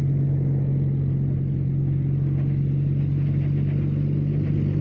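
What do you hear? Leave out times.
Rolls-Royce Merlin V12 piston fighter engines.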